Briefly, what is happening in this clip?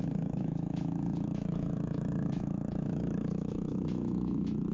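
Small single-cylinder two-wheeler engine running steadily while riding slowly over a rough dirt trail, with a few faint clicks.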